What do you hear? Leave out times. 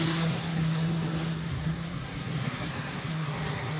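A motor vehicle passing.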